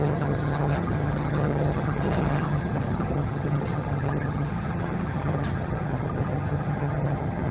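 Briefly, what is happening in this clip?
GWR King class steam locomotive 6023 'King Edward II' running along the line, heard from the cab side.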